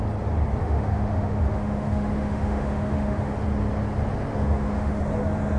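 Large cruise ship passing close, its engines and propulsion giving a steady low rumble with a steady hum.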